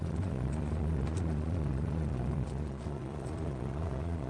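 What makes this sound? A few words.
boat engine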